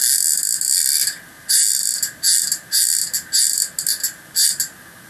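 Hot glue gun being squeezed to lay glue: a series of short scratchy noises, a longer one first and then about seven shorter ones, stopping near the end.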